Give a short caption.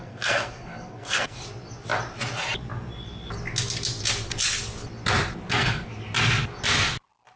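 Close-up kitchen prep sounds: eggs knocking against a steel pot, a plastic bag of corn kernels crinkling and rustling, and scissors snipping open a packet.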